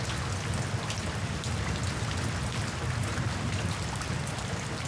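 Steady rain-like water ambience: an even hiss with scattered small drop-like ticks over a low rumble.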